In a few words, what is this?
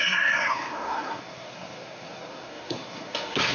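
cat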